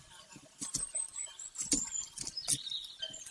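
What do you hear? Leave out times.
Golden eaglet tearing and plucking at a fledgling bird held in its talons on a stick nest: irregular snaps, knocks and rustles of feathers and nest material.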